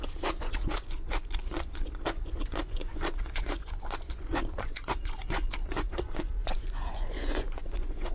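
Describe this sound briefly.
Close-up eating sounds: steady chewing and crunching with many sharp crackles, broken by a few longer, smoother mouth sounds.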